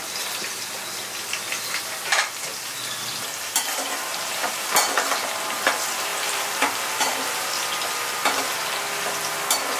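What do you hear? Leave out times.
Sliced onions deep-frying in hot oil in a kadai, with a steady sizzle, while a perforated steel skimmer stirs them and clinks and scrapes against the pan. They are being fried to dark brown.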